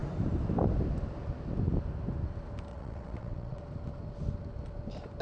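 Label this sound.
wind noise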